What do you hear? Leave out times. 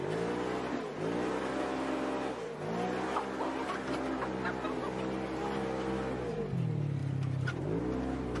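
Side-by-side UTV engine heard from inside the cab while driving on sand.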